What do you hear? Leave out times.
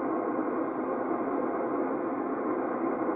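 Steady band-noise hiss from a Yaesu FT-450D HF transceiver's speaker in USB mode while the VFO is tuned up through the 11 m band.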